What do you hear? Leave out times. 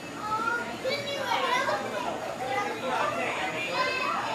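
Several children's voices talking and calling out over one another, high-pitched and continuous, the sound of kids at play.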